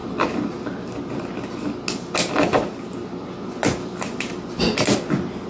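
A cat's claws clicking and scratching on a hard floor as it wrestles and kicks a plush toy. There are a few irregular sharp clicks and short scrapes, loudest about four and a half seconds in.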